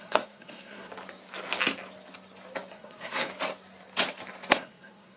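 A shipping parcel's packaging being torn and pulled open by hand, a string of short crinkling, tearing rustles.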